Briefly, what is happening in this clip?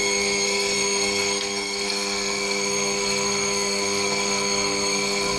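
Small electric motor running steadily under its controller's speed program, giving a constant whine of several pitches at once, near its top speed of about 3,200 rpm.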